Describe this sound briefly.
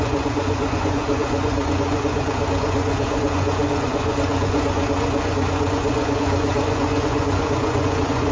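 JR Hokkaido KiHa 54 two-car diesel railcar pulling into a station, its diesel engine and wheels on the rails growing louder as it comes alongside.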